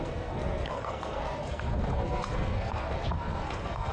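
Pickleball paddles striking a plastic pickleball in a soft net rally: several sharp pocks, roughly one a second, over a low outdoor rumble and background chatter.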